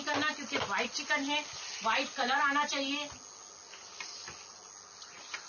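Chicken and onion-cashew paste sizzling in oil in a kadai while being stirred with a plastic spatula: a steady high hiss with a few soft knocks of the spatula. A woman's voice is over it for the first half.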